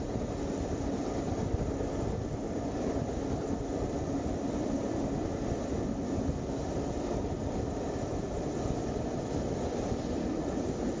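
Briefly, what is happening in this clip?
Steam train hauled by two BR Standard Class 9F locomotives running at speed, heard from a carriage window as a steady rush of wheel and running noise.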